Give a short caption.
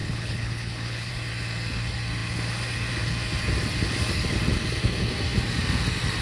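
New Holland farm tractor's diesel engine running steadily under load while pulling a cultivator through dry soil, growing gradually louder over the stretch.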